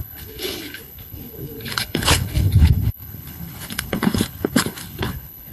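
Scattered clicks and knocks of hands handling bicycle parts. The sound cuts off abruptly about a third of the way in, then a few sharper clicks follow.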